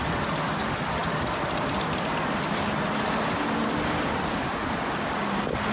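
Steady downtown traffic noise: a mix of distant road traffic with a low engine hum coming and going. A single short knock near the end.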